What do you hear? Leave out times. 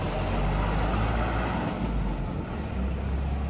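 Street traffic.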